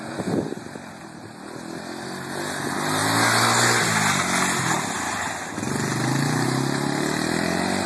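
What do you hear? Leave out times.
Small youth ATV's engine revving up and down again and again as it circles and drifts on concrete, swelling louder as it comes near and fading as it pulls away.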